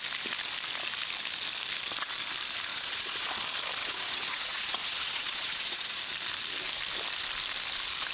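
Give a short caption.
Fish heads frying in hot oil in a metal wok: a steady, dense sizzle with a few small pops.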